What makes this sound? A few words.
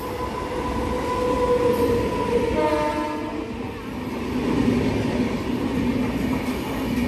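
passenger train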